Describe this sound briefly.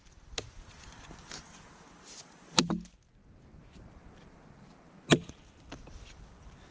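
Council Tool Boys Axe chopping into a felled log while bucking it.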